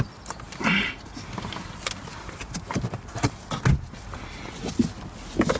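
Scattered light plastic clicks and knocks as a new cabin air filter is handled and worked into its housing behind a 2015 Ford Transit's glove box, the sharpest knock about three and a half seconds in.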